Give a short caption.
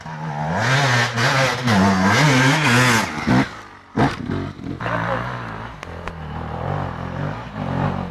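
Off-road dirt bike engines revving up and down again and again. The pitch keeps rising and falling with the throttle.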